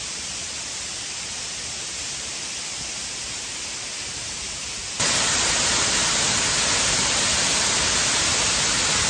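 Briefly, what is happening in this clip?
Waterfall: a steady rush of falling water.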